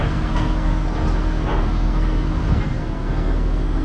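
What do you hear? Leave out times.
A vehicle's engine running at low speed with a steady low hum as it rolls forward slowly.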